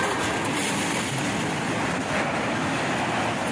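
Loud, steady rumbling noise with no distinct knocks or bangs.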